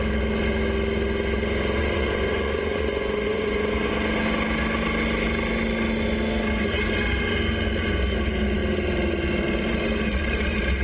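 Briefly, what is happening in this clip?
Motorcycle engine of a sidecar outfit running under way, heard close up, its pitch shifting and gliding up and down several times as the rig changes speed.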